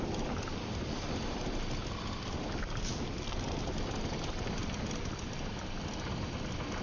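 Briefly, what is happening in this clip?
Wind buffeting the microphone and the rumble of mountain bike tyres rolling down bare rock, with the bike rattling.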